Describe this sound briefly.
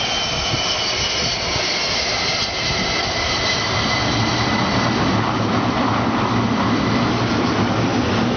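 Jet aircraft engines running on a carrier flight deck.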